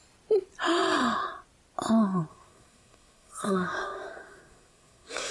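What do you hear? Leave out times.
A woman's breathy sighs, soft moans and gasps, about seven in a row, some falling in pitch, with no words.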